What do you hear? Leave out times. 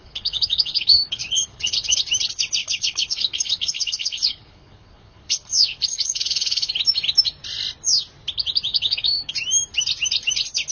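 European goldfinch singing: long phrases of fast, high twittering and trills, broken by short pauses.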